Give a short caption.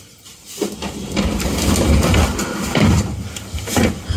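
Large plastic toy side-loader garbage truck pushed along a hardwood floor.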